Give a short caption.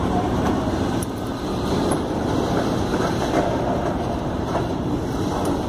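Freight train tank cars rolling slowly past at close range: steel wheels rumbling and clacking over the rails, with many short knocks.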